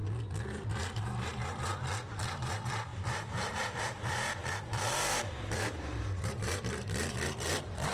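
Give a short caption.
Mud bog truck's engine revving hard and loud as it spins its tyres through the mud pit.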